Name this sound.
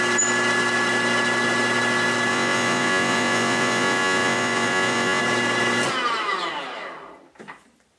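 drill press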